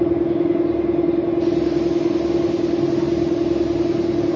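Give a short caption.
Compressed-air spray gun hissing as it sprays paint, cutting out briefly several times as the trigger is let go, over a steady pitched machine hum.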